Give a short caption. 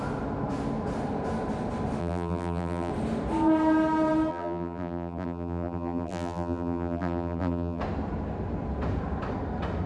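Indian Railways diesel locomotive hauling a goods train through the station.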